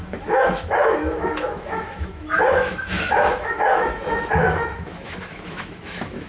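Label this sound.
dog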